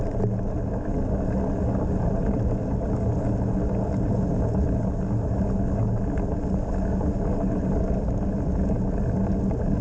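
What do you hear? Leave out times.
Steady loud rush of wind over the microphone and tyres rolling on gravel as a bicycle is ridden at speed.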